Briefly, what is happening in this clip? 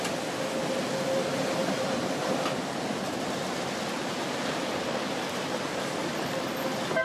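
Steady street traffic noise on a wet road as trams pass.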